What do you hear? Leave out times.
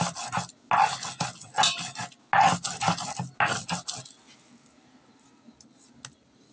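Sesame seeds being ground wet on a stone sil-batta.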